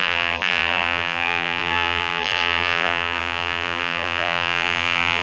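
Ice hockey play in a rink: a steady hiss with several sharp clacks of sticks and puck, the loudest about two seconds in.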